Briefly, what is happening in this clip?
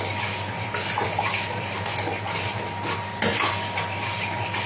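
Spoon stirring thick caponata in a stainless steel pot, with soft scraping and knocks against the pot, over a faint steady hum.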